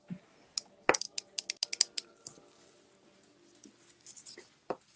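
Light clicks and taps of nail brushes and small tools being handled on a work table, with a quick run of them about a second in and a single click near the end.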